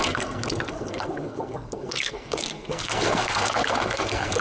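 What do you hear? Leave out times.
Water trickling and splashing in uneven little bursts as an aquatic snake stirs the surface.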